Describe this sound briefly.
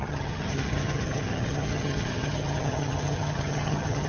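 Steady low mechanical hum.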